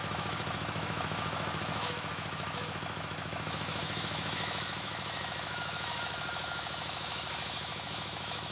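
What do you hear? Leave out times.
Homemade circular sawmill driven by a stationary engine, ripping waru (sea hibiscus) logs into rafters.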